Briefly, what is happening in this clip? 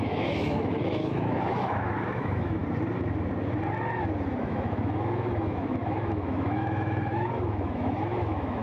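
Motorcycle engine running steadily as the bike rides along, with a low drone and a rushing noise from the moving air.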